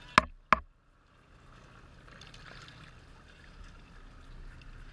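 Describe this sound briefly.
Sea water sloshing against a waterproof camera held at the surface.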